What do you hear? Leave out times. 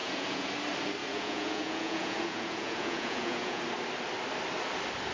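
Alstom NS93 rubber-tyred metro train accelerating away from the platform: the traction motors give a rising whine over the rushing roll of the train.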